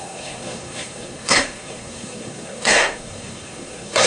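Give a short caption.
A clatter of kitchenware with a brief metallic ring.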